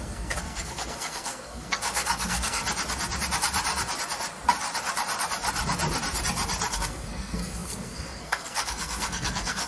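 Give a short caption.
Bristle paintbrush scrubbing oil paint onto a stretched canvas in quick back-and-forth strokes.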